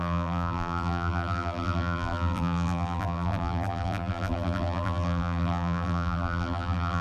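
Several police sirens wailing at once, overlapping, each sweeping up and then slowly down in pitch, over a steady low rumble.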